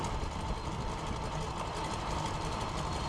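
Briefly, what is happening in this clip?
Vultee BT-13A's Pratt & Whitney R-985 nine-cylinder radial engine running steadily at low taxi power, with open-cockpit wind noise.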